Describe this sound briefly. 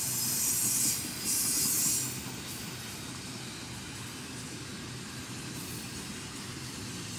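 Double-stack container cars of a CSX freight train rolling past: a steady rumble of wheels on rail.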